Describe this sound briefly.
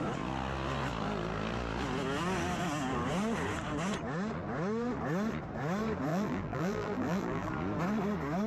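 Motocross bike engine revving hard, its pitch climbing and dropping again and again as the throttle is worked.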